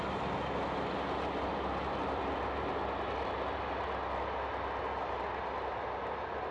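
Diesel locomotive working hard under power, its engine loud and steady, the sound beginning to fall away near the end.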